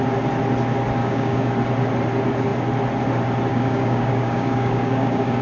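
Steady electrical hum and hiss from an idling 1970 Wurlitzer Statesman jukebox, powered up with its lights on but no record playing. The hum is one unchanging low drone with a couple of higher steady overtones.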